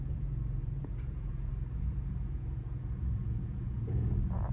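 Ford Bronco's 2.7-litre twin-turbo EcoBoost V6 running at low revs from inside the cabin, with a steady low rumble as the truck crawls slowly in four-low rock crawl mode.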